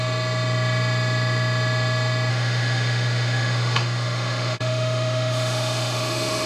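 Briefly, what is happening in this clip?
Table saw running steadily with its motor hum, the blade cutting wood held upright in a tenon jig in three bursts of louder cutting noise.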